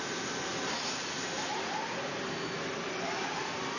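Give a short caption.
CNC lathe running: a steady rush of machine noise.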